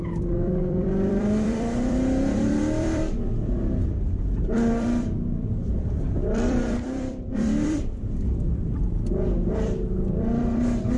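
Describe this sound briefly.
A Ford Mustang GT's 5.0 V8 with long-tube headers, an X-pipe and Borla ATAK mufflers, heard from inside the cabin, pulling hard again and again. The engine note rises on each run up the revs and is broken off by short lifts of the throttle between them.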